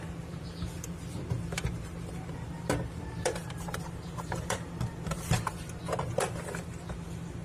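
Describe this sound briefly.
Scattered sharp clicks and knocks of hands handling a plastic portable AM/FM radio's case, over a steady low hum.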